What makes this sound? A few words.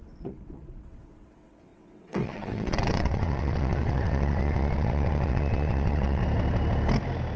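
tractor engine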